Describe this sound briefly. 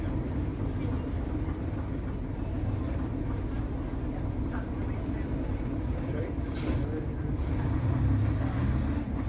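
Vintage bus engine running under way, heard from inside the saloon, its note rising and falling as the bus pulls and changes gear.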